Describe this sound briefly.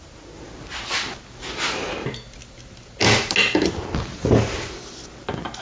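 Irregular clicks, knocks and scraping of a small tool and loose parts being handled on a disassembled LCD monitor's metal chassis as cable connectors are unplugged and the power supply board is lifted out.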